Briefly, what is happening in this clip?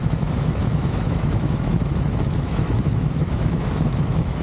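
2024 Ford Mustang GT's 5.0-litre Coyote V8 through its stock active exhaust, cruising with a steady low drone, heard under strong wind buffeting on an outside microphone.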